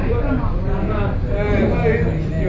內湖區碧湖公園, Taipei City - in the Park
Traffic Sound, A group of elderly people chatting, Cicadas sound, Hot weathe
Sony PCM D50+ Soundman OKM II